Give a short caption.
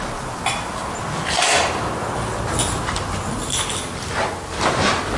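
Scattered knocks and clicks of handling and movement.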